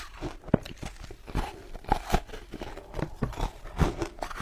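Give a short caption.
Crunching and chewing of frozen passion-fruit foam ice, bitten off a large slab: a dense, continuous run of sharp crackling crunches.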